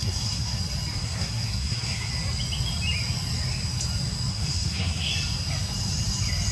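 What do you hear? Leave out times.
Forest ambience: a steady high-pitched insect drone.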